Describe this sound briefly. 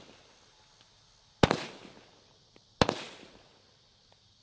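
Black Cat 'Smokin Guns' firework going off.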